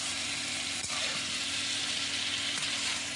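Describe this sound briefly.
Sliced green capsicum, onion and tomato sizzling in hot oil in a kadai, with a steady hiss as they are stir-fried.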